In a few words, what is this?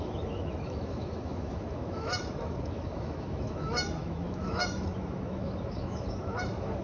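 goose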